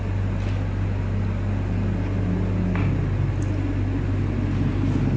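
Small 12-volt electric pesticide-sprayer pump, powered from a motorcycle battery, running with a steady low hum. A light click near the end.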